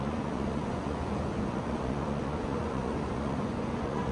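Stationary Taiwan High Speed Rail 700T trainset standing at an underground platform, a steady hum and rush of its running equipment with a constant low drone.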